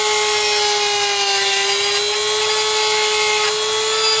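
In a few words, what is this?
rotary tool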